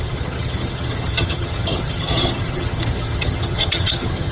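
Small metal gun parts clicking against each other as they are handled and fitted together: a click about a second in, then two sharper clicks close together about three and a half seconds in, over a low steady hum.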